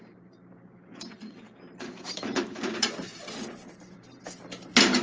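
Kitchen handling noise at a gas hob: irregular rustling and clattering as the chapati is lifted off the burner flame, over a steady low hum. Near the end comes one loud, short sound.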